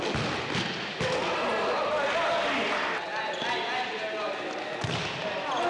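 Shouting voices of players and spectators in an indoor sports hall, with a few sharp thuds of a futsal ball being kicked and bouncing on the hard court near the start and again about four and a half seconds in.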